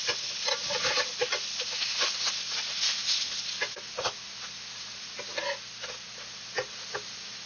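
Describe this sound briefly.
Potato pancakes sizzling in oil in a nonstick frying pan, while a slotted spatula clicks and scrapes against the pan as they are flipped.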